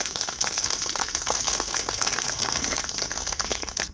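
Applause from a small crowd, many separate hand claps heard distinctly, dying away about four seconds in.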